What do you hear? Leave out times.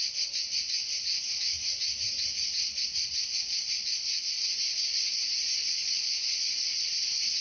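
Cicadas singing in chorus.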